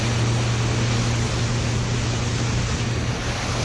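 Motorboat engine running with a steady hum while under way, with water and wind noise over it.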